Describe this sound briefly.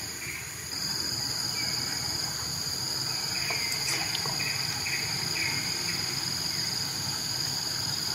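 A steady, high-pitched chorus of insects such as crickets or cicadas.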